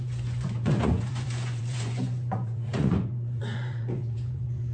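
Groceries being put into an open refrigerator: two thuds about two seconds apart as items are set on its shelves, then a sharp knock at the very end, over a steady low hum.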